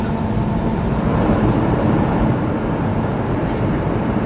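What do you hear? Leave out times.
Steady cabin noise of a CRH Harmony high-speed train running at speed.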